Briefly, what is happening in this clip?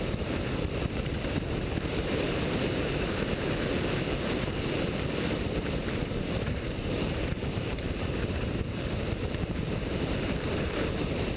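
Wind rushing over a helmet-mounted GoPro and mountain-bike tyres rolling fast over a gravel trail, a steady loud rumble with small rattles from the bike.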